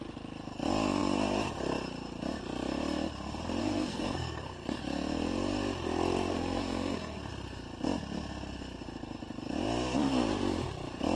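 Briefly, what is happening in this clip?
Dirt bike engine running and repeatedly revving up and falling back as the bike rides a rough trail, with a few sharp knocks from the bike over bumps.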